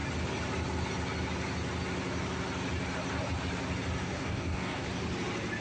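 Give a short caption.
Oil palm loose-fruit thresher running steadily under load: its drive engine gives a low, even hum under a dense clatter as palm fruit bunches are threshed and fruitlets pass through the screen.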